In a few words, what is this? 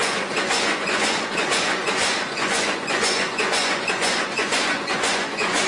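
hammer and anvil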